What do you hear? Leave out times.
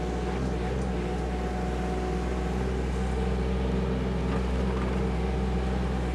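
KYMRON ZX22D mini excavator's diesel engine running at a steady speed while the machine digs, with now and then a faint knock.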